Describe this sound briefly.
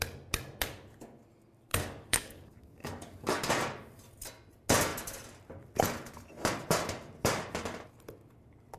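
Metal clicks and clanks of a pry tool working a boot clamp off a CV axle, with the tool and axle knocking on the workbench.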